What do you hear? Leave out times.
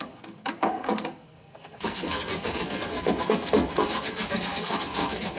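Scraping on the freshly welded sheet-metal floor pan: a long continuous rasping stretch.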